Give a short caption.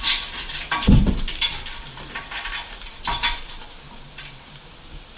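Kittens' claws clicking and scraping on an aluminium step ladder.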